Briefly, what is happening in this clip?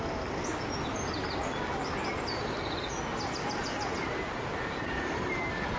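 Small songbirds chirping and trilling high and faint over a steady outdoor rustle.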